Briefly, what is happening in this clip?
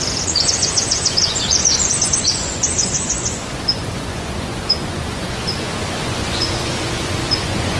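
Forest ambience.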